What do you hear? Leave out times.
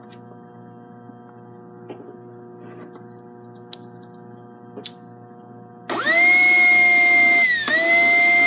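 A few light clicks of small parts being handled.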